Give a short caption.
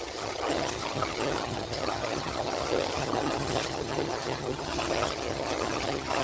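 Rain and floodwater rushing and sloshing in a street, with wind buffeting the microphone.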